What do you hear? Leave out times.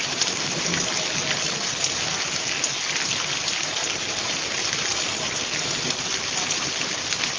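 Heavy rain pouring down onto a waterlogged paved road and ground, a steady, dense hiss of downpour.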